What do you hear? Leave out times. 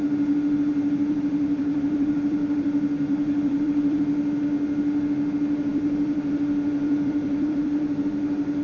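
Steady drone inside a Boeing 777-200 airliner's cabin while it is on the ground before takeoff, with one strong low hum held at a constant pitch over an even rushing noise.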